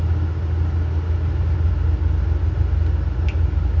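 Steady low motor-like hum, with a short faint click about three and a half seconds in.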